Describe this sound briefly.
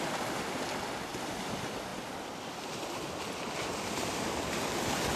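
Small waves breaking and washing up a sandy beach.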